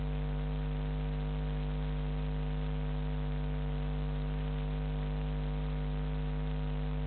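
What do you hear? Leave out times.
Steady electrical mains hum with a layer of hiss, unchanging throughout.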